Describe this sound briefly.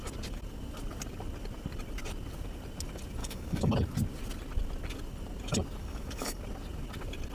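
Close-miked chewing and wet mouth clicks of a man eating steamed momos (dumplings).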